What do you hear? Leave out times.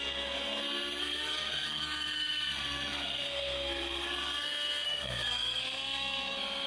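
Nitro-powered radio-controlled helicopter in aerobatic flight: the glow engine and rotors whine steadily, the pitch sweeping down and back up again and again as the helicopter swoops past and changes power.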